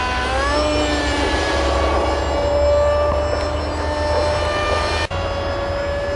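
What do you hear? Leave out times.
Electric RC model jet's motor and propeller whining in flight, faint.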